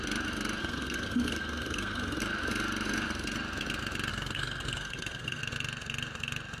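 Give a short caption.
Small engine of a homemade Craftsman 6x4 garden tractor running steadily.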